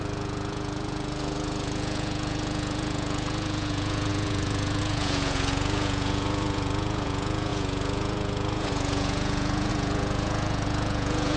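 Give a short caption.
Gas-powered walk-behind lawn mower engine running steadily under load while cutting tall grass and weeds.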